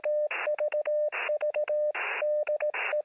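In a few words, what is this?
radio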